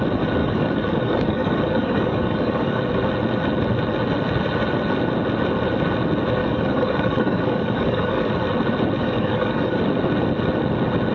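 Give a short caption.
Steady rush of wind and road vibration on a road bicycle coasting fast down a mountain pass, picked up by an action camera riding with the bike: an even, unbroken noise with a faint steady hum through it.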